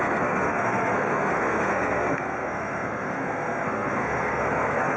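Steady jet aircraft engine noise on an airport apron, with a click about two and a half seconds in after which the noise drops a little and then slowly builds again.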